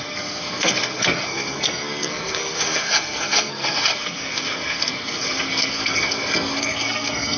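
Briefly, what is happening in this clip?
Clicks and sharp knocks from a tray-top camper's hinged hard-floor panel and metal frame being folded closed by hand, the loudest two knocks close together early on. The sound runs at double speed.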